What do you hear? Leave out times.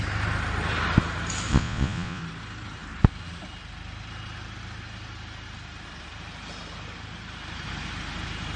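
Compact tracked skid steer loader's diesel engine running steadily as the machine drives.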